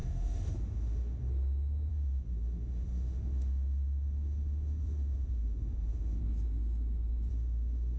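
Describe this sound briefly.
Car engine and road rumble heard from inside the cabin: a loud, steady low drone.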